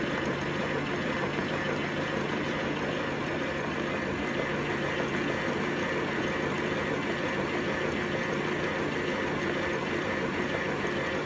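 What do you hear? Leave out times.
Electric stand mixer running its flat beater through cake batter in a steel bowl.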